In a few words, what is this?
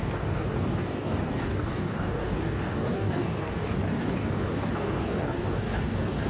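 motorboat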